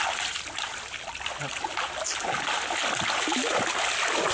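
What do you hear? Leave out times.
Water trickling and splashing, with many small irregular splashes over a steady running-water hiss.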